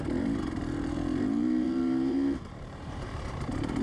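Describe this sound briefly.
Two-stroke KTM dirt bike engine heard from the rider's helmet camera, revving up and down repeatedly as the rider works the throttle through corners, over a rush of wind and dirt noise.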